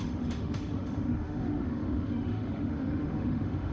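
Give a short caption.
Steady low mechanical rumble of busy street traffic.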